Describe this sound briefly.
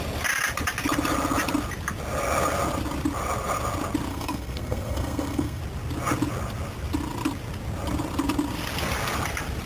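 Footsteps on the loose rock and gravel floor of a narrow mine tunnel, with crunches, scuffs and sharp clicks of stones.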